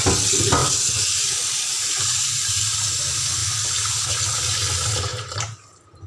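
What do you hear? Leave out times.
Kitchen tap running into a steel pot of fish pieces in a stainless-steel sink as the fish is rinsed, a steady splashing hiss.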